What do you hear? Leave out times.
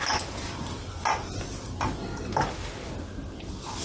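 Hands kneading crumbly flour dough in a stainless steel bowl, with about eight sharp, irregular knocks of hands and dough against the metal bowl.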